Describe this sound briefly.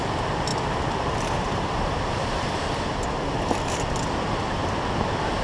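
Steady wind rumble on the microphone, with a few light metallic clinks of via ferrata carabiners against the steel safety cable.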